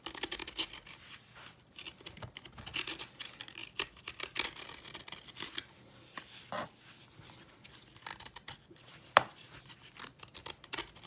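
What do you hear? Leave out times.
Utility-knife blade shaving a hard dried cake of cleaning paste, a run of irregular short scraping strokes as the chalky surface crumbles off, with a few sharper clicks.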